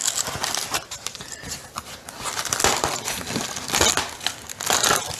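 Plastic wrap and foam packing sheet crinkling and tearing as a pocket knife slits it open: a run of irregular sharp crackles, loudest from about two and a half seconds in.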